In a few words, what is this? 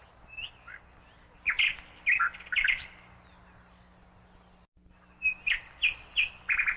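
bird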